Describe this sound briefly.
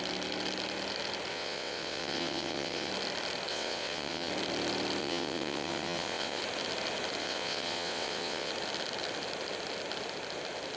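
Buell 1125R sport bike's V-twin engine running at road speed under a steady rush of wind and road noise.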